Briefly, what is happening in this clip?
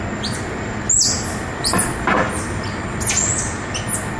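Squirrel monkeys (titi monkeys) giving many short, high-pitched chirps, scattered and sometimes in quick pairs, with a few sharp knocks mixed in. A faint steady high tone sits underneath.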